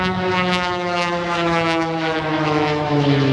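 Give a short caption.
Aircraft flying past, a steady engine drone with many even overtones that falls slowly in pitch as it goes by.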